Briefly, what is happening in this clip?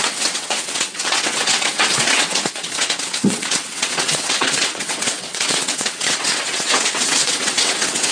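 Live training fire burning overhead, crackling and popping rapidly and without let-up.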